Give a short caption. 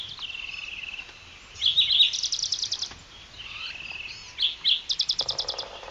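Songbirds singing in a morning chorus.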